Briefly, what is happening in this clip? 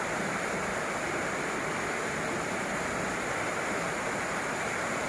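Heavy rain pours on the station and track as a 205-series KRL commuter electric train rolls past, a loud, steady rushing noise.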